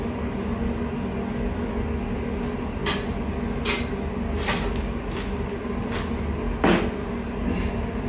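Things being handled on a TV stand: several light clicks and knocks, the loudest about seven seconds in, and a rustle near the end, over a steady low hum.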